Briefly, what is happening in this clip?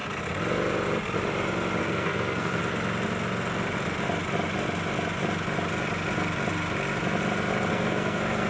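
Race superbike's four-cylinder engine revved up from idle and held at a steady raised rpm for a scrutineering exhaust noise test.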